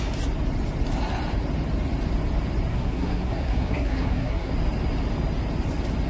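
Steady low hum of room tone, with one short sharp click at the very start.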